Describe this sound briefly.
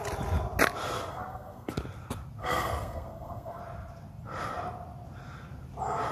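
A person breathing heavily close to the microphone, in four or five long breaths with pauses between, and a few sharp clicks.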